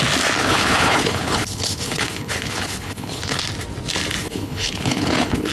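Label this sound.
gym chalk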